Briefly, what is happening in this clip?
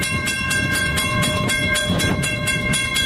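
Canadian Pacific freight train's diesel locomotives approaching, their engines and wheels making a low rumble that swells and dips as they draw closer. A steady high tone with overtones and a fast ticking sounds over it throughout.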